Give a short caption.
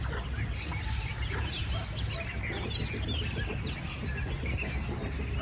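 Many birds chirping and calling at once, a faint, dense chatter of overlapping high chirps.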